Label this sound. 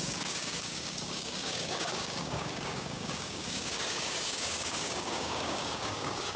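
rustling vegetation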